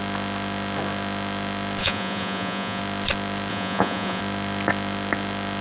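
Computer mouse clicks over a low steady electrical hum: two sharp clicks about two and three seconds in, then three softer ones.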